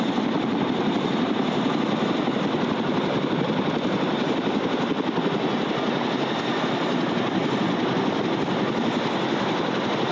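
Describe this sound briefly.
Boeing CH-47F Chinook tandem-rotor helicopter flying low on approach to land, its two rotors making a fast, steady chop over a faint high turbine whine.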